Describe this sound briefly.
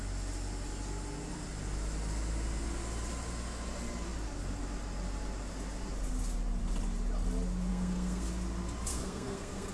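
Diesel engine of a Dennis Dart SLF single-deck bus idling steadily.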